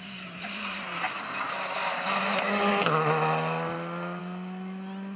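Skoda Fabia R5 rally car's turbocharged four-cylinder engine running hard as the car approaches, passes at its loudest about two and a half seconds in, and pulls away. The engine note drops as it goes by, then climbs again as it accelerates off.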